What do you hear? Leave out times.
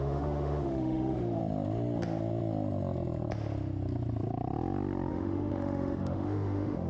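Honda CRF150F's single-cylinder four-stroke engine, its exhaust baffle removed, being ridden hard: the revs rise and fall over and over with throttle and gear changes.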